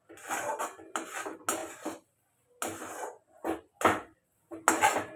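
Steel spatula scraping and stirring thick cooked semolina dough against the inside of a steel kadai, in about eight uneven strokes roughly half a second apart.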